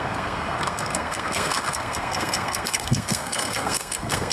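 Quick, uneven running footsteps crunching through dry leaves and twigs on a forest floor, starting about a second in.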